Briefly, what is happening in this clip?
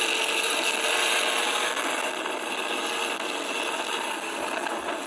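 Tinny, raspy engine and exhaust sound of a diesel bus accelerating just ahead, with steady road and traffic noise.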